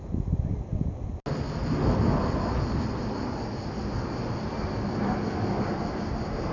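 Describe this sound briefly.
Outdoor ambience of steady distant traffic hum.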